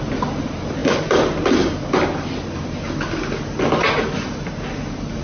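Plastic clicks and knocks from a Ninja food processor's bowl and lid being handled, a few between a half and one and a half seconds in and another near three and a half seconds in.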